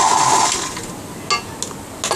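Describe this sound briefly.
KitchenAid stand mixer running on low speed, its flat beater churning cold butter cubes with powdered sugar to break up the lumps, a steady motor hum.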